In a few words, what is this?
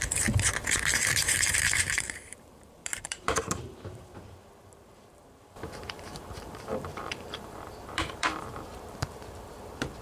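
plastic spatula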